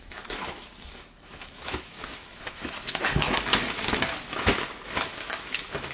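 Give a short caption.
Painting knife scraping and dabbing texture paste.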